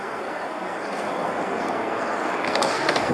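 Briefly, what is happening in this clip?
Steady outdoor background rumble that grows slowly louder.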